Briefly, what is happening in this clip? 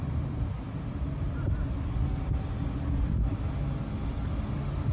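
Steady low rumble of a slowly moving vehicle, with several dull thumps through it.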